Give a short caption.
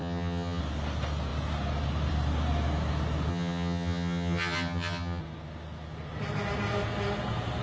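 Race-team transporter semi-trucks driving past with a steady low engine drone.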